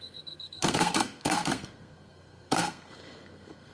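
Canon EOS 5D Mark II firing a three-shot auto exposure bracket: a thin high self-timer beep stops about a second in, then clusters of mirror and shutter clacks follow over the next two seconds, the last one coming after a longer gap for the slowest exposure.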